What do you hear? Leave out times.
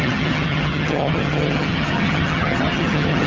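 Steady low rumbling noise of wind buffeting the microphone on an open beach, with a few faint words over it.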